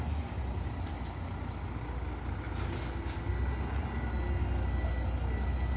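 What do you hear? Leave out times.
Scania K420 rear-engined coach pulling away and turning.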